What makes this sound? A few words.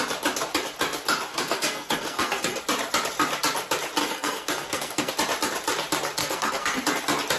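cocktail shaker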